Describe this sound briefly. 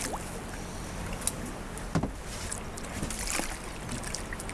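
Sounds aboard a small fishing boat on the water: a steady low hum under a constant wash of noise, with several sharp clicks and knocks from handling gear on the boat.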